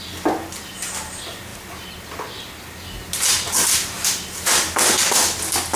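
A few light knocks, then a rapid run of about a dozen loud clunks and clatters in the second half as the mower engine is handled and set onto the deck.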